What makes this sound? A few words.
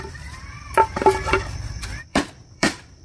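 chopping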